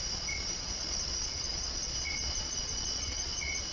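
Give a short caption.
Night insects calling: a steady high-pitched trill.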